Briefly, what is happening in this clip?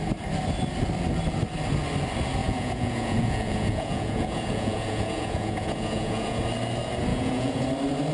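Racing pickup truck's engine heard from inside the cab at racing speed, its pitch climbing through each gear and dropping back at every upshift.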